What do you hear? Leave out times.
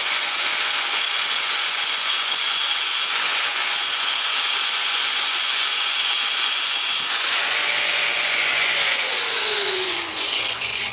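Electric drill boring holes through a truck's steel chassis crossmember, run in long bursts: the motor's whine climbs as the trigger is squeezed and winds down as it is let go, with short pauses between holes.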